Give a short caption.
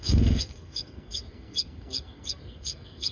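Red-whiskered bulbul nestlings begging at the nest.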